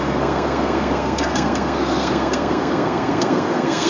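Small MSR PocketRocket canister stove burning steadily on butane-propane gas, an even hiss of the burner flame, with a few faint ticks about midway.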